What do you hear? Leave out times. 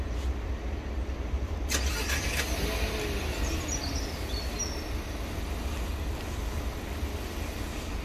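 Outdoor road-vehicle noise over a steady low rumble.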